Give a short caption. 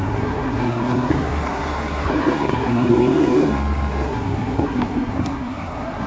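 Street traffic at an intersection: a steady hum of cars.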